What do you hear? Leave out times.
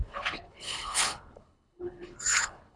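A racing pigeon being grabbed by hand inside a wire cage.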